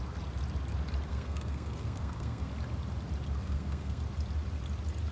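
Water pouring and trickling steadily into a pond, with small splashes and a steady low rumble underneath.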